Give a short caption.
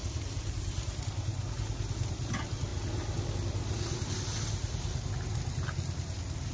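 Helicopter flying nearby: a steady low rotor rumble.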